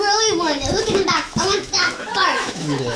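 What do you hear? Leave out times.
Young children's high-pitched voices chattering, with no clear words.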